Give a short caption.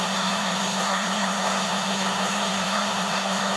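Hot air rework station blowing a steady hiss of air over a graphics card's GDDR5 memory chip.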